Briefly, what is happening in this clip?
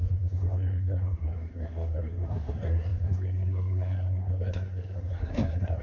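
A car engine idles with a low, steady rumble under the chatter of people nearby.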